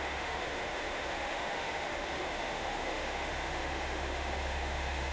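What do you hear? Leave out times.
KiHa 40 diesel railcar's underfloor engine idling steadily while the railcar stands at the platform, a constant deep drone.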